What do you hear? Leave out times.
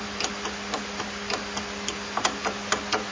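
Benchtop drill press running with a steady motor hum, over which comes a rapid, irregular ticking that comes and goes in bursts: the abnormal noise of a drill press with a mechanical problem.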